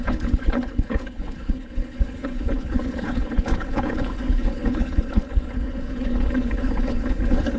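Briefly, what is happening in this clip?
Trek Roscoe 8 hardtail mountain bike riding a dirt trail: tyres rumbling, frequent knocks and rattles over bumps, and a steady buzz from the rear freehub.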